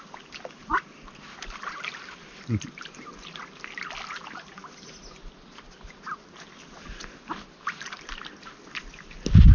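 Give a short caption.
A group of ducks feeding close to shore, with small splashes and dabbling in the water and occasional soft duck calls.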